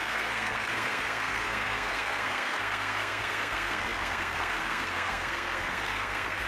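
A large audience giving a standing ovation: many people clapping at once in a dense, steady wash of applause.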